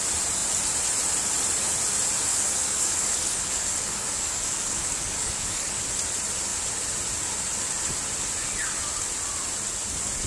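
Heavy rain pouring down in a steady, dense hiss, with gusty wind rumbling underneath.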